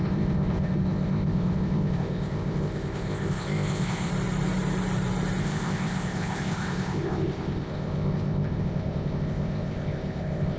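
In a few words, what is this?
crane engine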